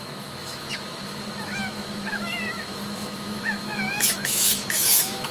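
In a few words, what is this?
steam iron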